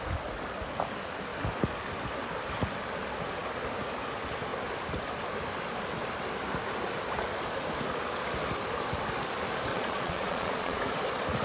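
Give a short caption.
Footsteps crunching on dry leaf litter and twigs along a trail, with the rush of a shallow, rippling creek growing steadily louder.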